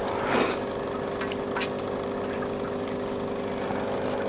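Water splashing and dripping as a dripping clump of floating aquarium plants is lifted out of the tank, with a short splash about half a second in and a few small drips after. A steady low hum runs underneath.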